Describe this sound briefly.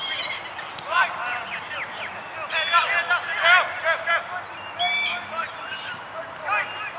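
Distant shouts and calls from Australian rules footballers and onlookers across the ground, with a few short, piercing held notes rising above them.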